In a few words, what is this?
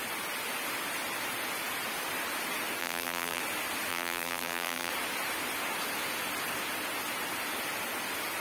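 rain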